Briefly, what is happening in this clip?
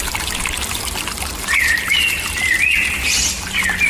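Small stream of water trickling from a spout into a pool.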